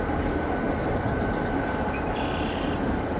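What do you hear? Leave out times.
Burlington Northern diesel locomotives moving through a freight yard, heard at a distance as a steady low noise.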